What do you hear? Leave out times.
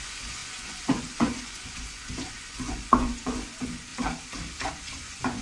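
Wooden spatula scraping and knocking against a nonstick frying pan while stirring fried onions with spices, garlic and vinegar: over a dozen strokes at an uneven pace, over a faint steady sizzle from the hot oil.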